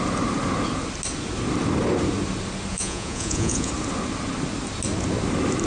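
Three sharp clicks from the tips of metal tweezers snapping shut while picking at the skin and hairs of a forehead hairline, spaced about two seconds apart. Faint soft rustling of fingers on skin lies between the clicks.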